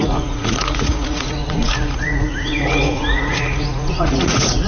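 Jungle ambience: insects keep up a steady high buzz and whine while footsteps crunch and brush through dry leaf litter and undergrowth. A run of short chirps comes about two to three seconds in, and a loud brush or bump near the end.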